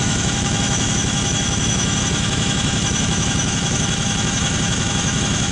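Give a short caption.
Inside the cabin of a Boeing CH-47 Chinook twin-engine, tandem-rotor helicopter in steady flight: a loud, constant rumble with several steady high whining tones above it.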